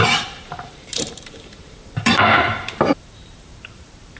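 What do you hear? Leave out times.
Kitchen clatter: several separate clinks and knocks of dishes and a blender jar being handled as shallots, garlic and chilies are put in for blending, with short pauses between them.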